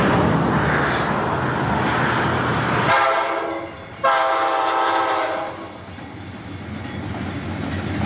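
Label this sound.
train horn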